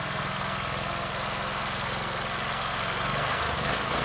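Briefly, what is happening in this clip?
John Deere L100 riding mower engine, its governor removed, running with its carburetor throttle worked by hand.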